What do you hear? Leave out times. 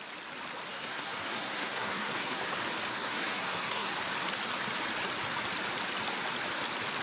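Small, shallow natural stream spilling over a little cascade.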